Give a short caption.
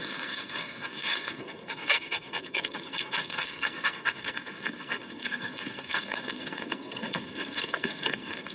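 A Havanese dog panting and sniffing hard at a log, with dry leaves crackling and rustling as it digs and pushes about.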